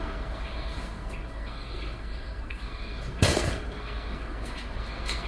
Night outside the convenience store, Late night street, Traffic sound, Truck unloading, Game Machine Noise, Dog
Binaural recordings, Sony PCM D100+ Soundman OKM II
Pingtung County, Taiwan